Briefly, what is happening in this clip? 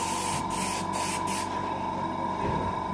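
Airbrush spraying paint in short, rapid hissing bursts as the trigger is worked on and off.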